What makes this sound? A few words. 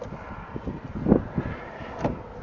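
car seat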